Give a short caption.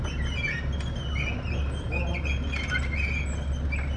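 Hinged steel-belt chip conveyor running on its small three-phase gear motor: a steady low hum with irregular high squeaks and chirps and scattered sharp clicks from the belt links and frame.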